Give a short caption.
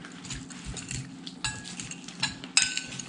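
Cutlery clinking against plates and bowls while eating: a scattered run of light clicks and taps.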